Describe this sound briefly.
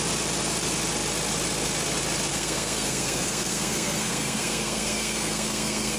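Portable bandsaw sawmill's small gas engine running steadily while milling cedar.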